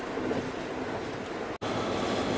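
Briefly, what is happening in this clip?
Steady road noise of a car cruising on a highway, heard from inside the car: an even rush of tyre and wind noise over a low hum.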